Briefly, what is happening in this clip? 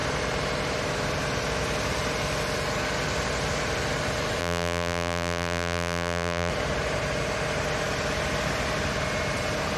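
Sheet-piling rig running steadily, its vibratory hammer working a steel sheet pile, with a steady machine drone.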